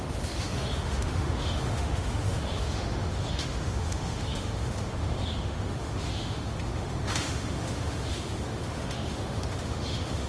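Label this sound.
animal call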